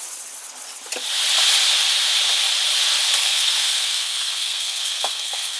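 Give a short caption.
Steel wool and a rag rubbing wood stain into a wooden chair frame: soft scratchy rubbing with small scattered clicks.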